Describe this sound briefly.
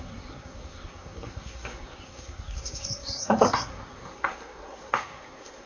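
Scattered knocks and taps at irregular intervals.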